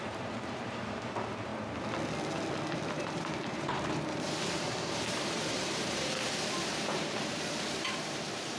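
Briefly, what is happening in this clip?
Modern-yaki (okonomiyaki with fried noodles, topped with pork belly) sizzling on a hot iron griddle.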